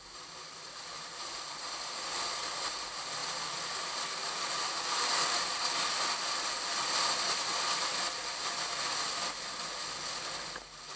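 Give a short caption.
Wind rushing and buffeting over an action camera in a waterproof case, strapped to the outside of a Pontiac Fiero at track speed.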